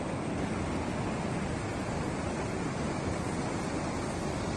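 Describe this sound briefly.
Water rushing and splashing down a small rocky cascade in a creek.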